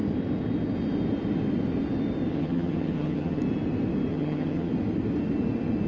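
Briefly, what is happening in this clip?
Jet airliner cabin noise during the descent to land: a steady rush of engine and airflow noise heard from inside the cabin, with a faint high whine that drifts slightly in pitch.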